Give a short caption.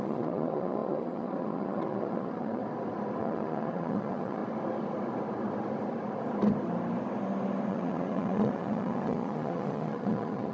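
Car driving noise heard from inside the cabin.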